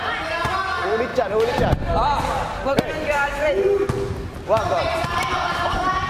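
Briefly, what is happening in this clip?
Basketball game on an indoor court: a basketball bouncing with sharp thuds on the hard floor, under players' and onlookers' shouting and calls.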